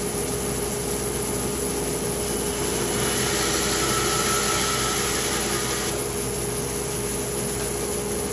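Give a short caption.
A stationary woodworking power tool running steadily with a constant hum while cherry is milled.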